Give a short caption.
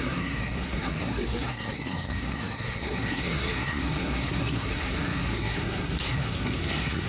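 Battered bajji fritters deep-frying in a large iron kadai of hot oil: a steady sizzle.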